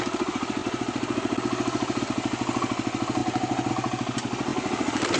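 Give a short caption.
Yamaha WR250R dual-sport's single-cylinder four-stroke engine running at low throttle, heard from on board, with a few short bursts of revs and a couple of sharp knocks as the bike climbs over rocks and roots.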